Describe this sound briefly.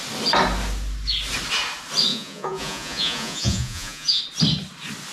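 Pitchfork spreading straw bedding in cow stalls: straw rustling and swishing, with the fork knocking and scraping on the concrete.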